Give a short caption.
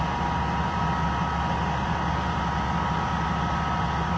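A 1993 Seagrave aerial ladder truck's diesel engine running steadily while its hydraulics lower the aerial ladder, with a steady high whine over the engine hum.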